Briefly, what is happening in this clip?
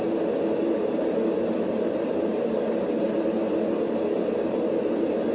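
Steady static noise: a dense, unchanging hiss weighted toward the low middle range, with a few faint steady tones running through it.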